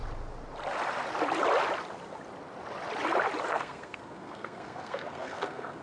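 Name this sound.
car interior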